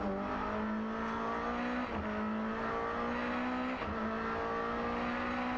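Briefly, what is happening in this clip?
In-cabin sound of a BMW M3 E30 Group A rally car's four-cylinder engine, loud throughout.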